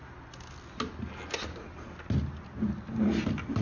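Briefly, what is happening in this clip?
A screwdriver working screws out of a car stereo head unit's sheet-metal case, making scattered small metallic clicks and ticks.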